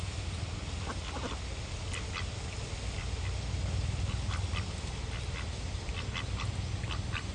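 Ducks giving short quacking calls, a few scattered in the first half and a quicker run of them in the second half, over a low steady wind rumble on the microphone.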